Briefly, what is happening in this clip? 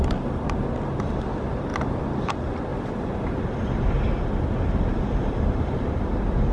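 Car driving at steady speed: even engine and tyre rumble.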